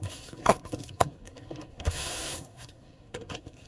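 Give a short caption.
Garlic cloves clicking and knocking against a stainless steel pot.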